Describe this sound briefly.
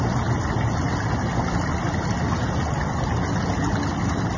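Water from a newly started pond pump spilling over a flat waterfall stone and splashing into a garden pond, a steady rushing sound with a low hum underneath.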